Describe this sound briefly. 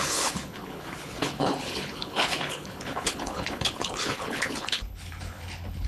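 Close-miked eating by hand: wet squelching of curried rice squeezed in the fingers and loud open-mouthed chewing and lip smacking.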